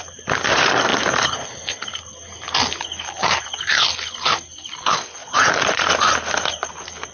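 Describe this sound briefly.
Close-up crunching and chewing of Oishi prawn crackers: a string of short, sharp crunchy bites with chewing in between, and a few longer crackly stretches.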